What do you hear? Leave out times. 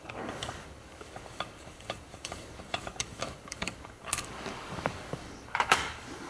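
Screws being backed out of a Rochester 4-jet carburetor's throttle body with a screwdriver and fingers, giving scattered light metallic clicks and clinks of tool and screws against the metal.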